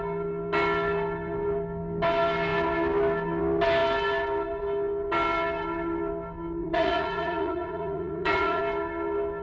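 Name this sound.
bell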